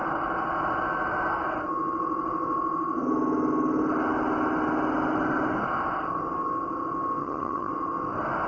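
Metal lathe running with a steady whine while a boring bar cuts inside an aluminum bore, throwing stringy chips. The rougher cutting noise comes and goes three times as the bore is taken out a few thousandths at a time toward a bearing press fit.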